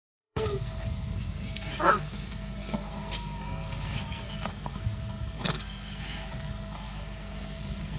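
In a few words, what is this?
ambience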